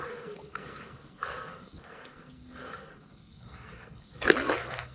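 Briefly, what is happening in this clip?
Water sloshing and trickling beside a kayak as a hooked bowfin fights near the landing net.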